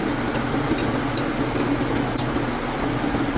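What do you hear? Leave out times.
Eating sounds of pad thai noodles taken with wooden chopsticks from a paper takeout box.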